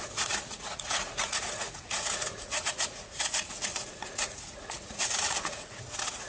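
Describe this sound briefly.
Vegetable peeler shaving the skin off a whole apple: faint, short scraping rasps, one after another in an irregular rhythm as each strip of peel comes away.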